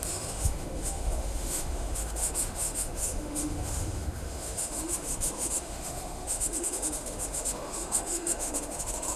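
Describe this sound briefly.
Marker tip stroking back and forth across paper while colouring in: runs of quick, scratchy strokes with short pauses between them.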